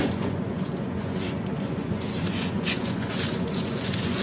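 Plastic bubble mailer rustling and crinkling as it is handled and its cut-open end pulled apart by hand, a run of irregular scratchy crackles.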